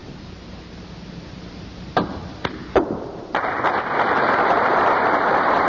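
Snooker balls clicking: three sharp knocks of cue and balls about half a second apart as a red is potted. A second later the crowd breaks into steady applause.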